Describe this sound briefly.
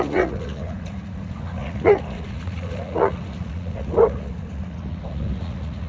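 Several dogs barking and yipping in short, scattered calls as they chase and wrestle each other in play.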